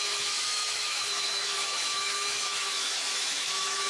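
Handheld electric belt sander running steadily while sanding across the face of glued-up wooden boards: a steady motor whine over the rush of the belt on the wood.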